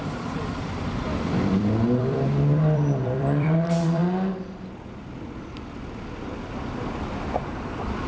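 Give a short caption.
2012 New Flyer C40LF CNG city bus pulling away from a stop.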